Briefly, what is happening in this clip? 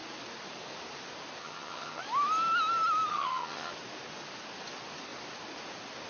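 Waterfall and stream rushing steadily.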